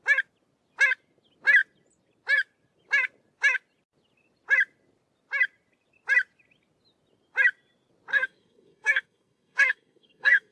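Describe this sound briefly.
Pied avocet calling.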